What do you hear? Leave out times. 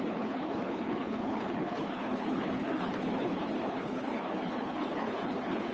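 Steady rushing noise with a faint low hum, like a fan or air conditioner, with a few faint light clicks.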